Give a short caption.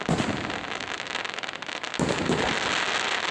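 Professional fireworks display.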